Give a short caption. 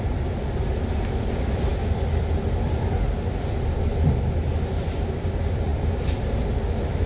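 MAN A95 Euro 5 double-decker bus driving along, heard from inside the cabin.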